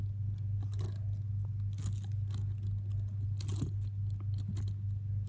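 Metal keychain chains and split rings on Lego minifigure keychains clinking as they are turned in the hand, in a few short scattered bursts. A steady low hum runs underneath.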